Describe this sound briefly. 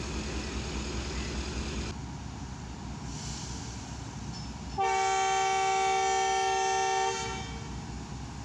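Diesel-electric locomotive, a ZCU-30, running at idle, with two long blasts of its air horn in a chord of several tones.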